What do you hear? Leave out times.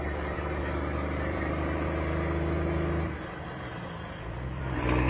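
Scania truck's diesel engine rumbling deeply under load.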